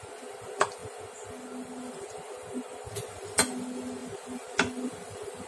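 Liquid boiling hard in a nonstick frying pan, a steady bubbling hiss over a faint hum, with a metal spoon clicking against the pan three times as it stirs.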